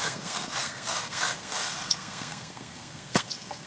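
A dog sniffing in quick, faint strokes, about five a second, fading after about two seconds, with one sharp click about three and a half seconds in.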